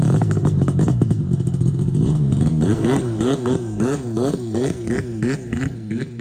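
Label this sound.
engine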